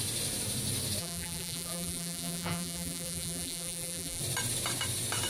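A few light clicks and scrapes of a utensil against a glass baking dish as thick white cream sauce is spread over bread, one about halfway through and a quick cluster near the end, over a steady background hiss and low hum.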